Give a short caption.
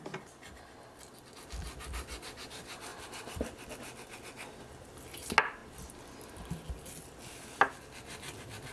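Chef's knife scraping and sliding along a wooden cutting board as it strips a raw trout fillet from its skin. There are a few sharp knocks.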